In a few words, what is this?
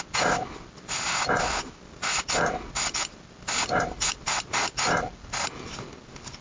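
airbrush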